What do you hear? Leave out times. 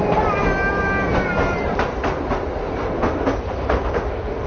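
Kalka–Shimla narrow-gauge toy train coach running through a long tunnel: a steady rumble with the clickety-clack of the wheels over rail joints.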